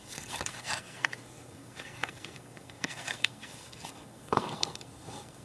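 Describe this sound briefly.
A cardboard candy box being handled over a chocolate tray. Faint scattered rustles and light taps.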